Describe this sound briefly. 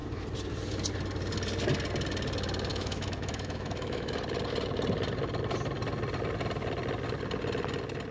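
Fishing boat's engine idling steadily.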